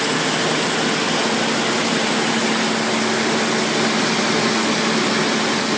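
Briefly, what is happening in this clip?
Bobst Media folder-gluer running at production speed, carrying envelope blanks on its belts at about 48,000 an hour: a loud, even mechanical rush with a constant low hum and a thin high whine.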